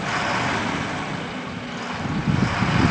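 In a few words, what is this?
backhoe loader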